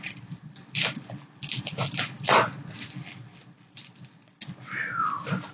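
Plastic packaging being handled and torn open: a run of irregular sharp crackles and rustles, the loudest snap about two and a half seconds in.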